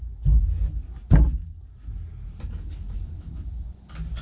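Pine board being handled on a wooden workbench: two solid knocks about a second apart near the start, then lighter clicks and taps as a pocket-hole jig is fitted to the board.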